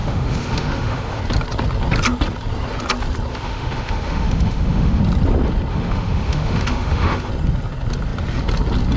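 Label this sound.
mountain bike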